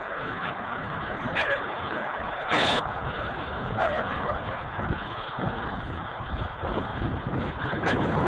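Wind buffeting the microphone in a steady rush, with a sharp knock about two and a half seconds in and a man laughing near the end.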